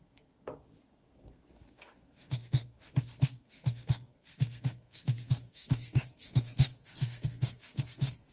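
Pen or marker writing on paper, a steady run of scratchy strokes about three a second that starts about two seconds in, after a single click about half a second in.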